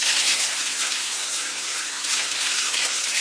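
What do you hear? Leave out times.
Tap water running into a stainless-steel sink, splashing over a gutted salmon and the hands rinsing it.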